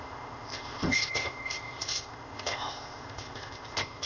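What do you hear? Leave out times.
Metal hand tools clicking and clinking while a car's wiper-arm nuts are undone with a socket.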